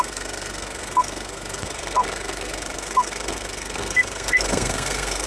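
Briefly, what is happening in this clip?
Film countdown leader beeps.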